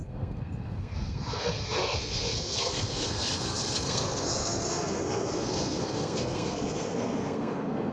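Jet noise from Alpha Jet engines, a steady roar that swells about a second in, with a high whine in it that slowly falls in pitch.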